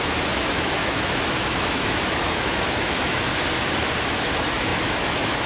at the small river dam of the Dhünn.
Water floating down an artifical concrete halfpipe.
soundmap d - social ambiences - and topographic foeld recordings